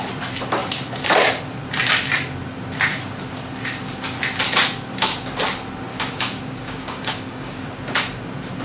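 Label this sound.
plastic bag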